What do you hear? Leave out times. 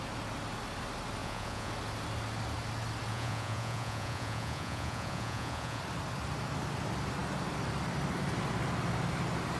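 2012 Jeep Grand Cherokee's 3.6-litre V6 idling steadily, heard from outside the vehicle.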